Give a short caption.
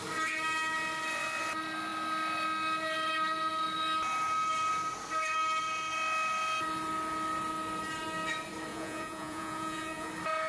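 Eight-spindle CNC wood router running, its spindles giving a steady high whine with several held tones over the hiss of the bits carving hardwood blocks.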